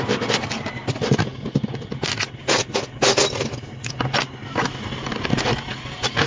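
Lego bricks clicking and clattering as they are handled and pressed together: a rapid, irregular run of small, sharp plastic clicks.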